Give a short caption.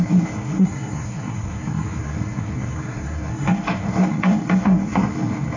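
Spices being ground by hand on a stone slab with a grinding stone.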